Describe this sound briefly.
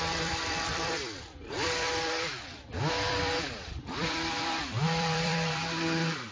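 Petrol garden power tool's small engine running at high revs. Its pitch drops and picks up again repeatedly as the throttle is let off and squeezed.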